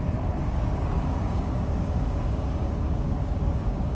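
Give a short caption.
Steady in-cabin drone of a Mercedes Sprinter van's diesel engine and road noise at highway speed. The engine is running in limp mode without turbo boost.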